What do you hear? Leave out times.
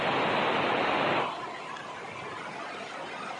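Fast stream water rushing over rocks, a steady noise.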